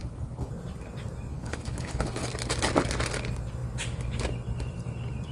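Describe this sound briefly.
Plastic zip-top freezer bag crinkling and rustling in short, scattered handling sounds as raw chicken pieces are pushed into it, over a steady low hum.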